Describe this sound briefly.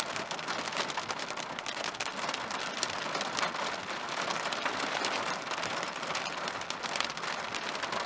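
Hail and rain hitting the car's roof and windshield, heard from inside the cabin: a dense, steady clatter of countless small impacts.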